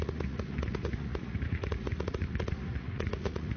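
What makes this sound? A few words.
fireworks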